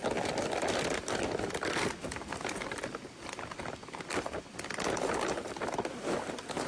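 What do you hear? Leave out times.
A faint steady hiss.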